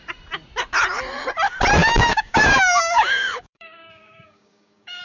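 A white cockatoo screeching: a few short calls, then two long, loud screeches about one and a half seconds in, the second sliding down and then back up in pitch. After a cut, two quieter, steady meow-like calls.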